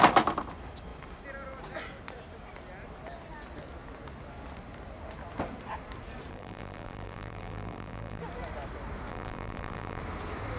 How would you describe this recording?
heavy car traffic and trams plus footsteps, international city scapes and social ambiences